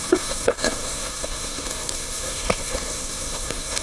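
Onion-and-capsicum masala frying in a pan: a low steady sizzle with scattered crackles and pops, about seven of them, two louder than the rest.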